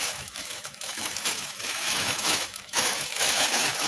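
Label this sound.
plastic bag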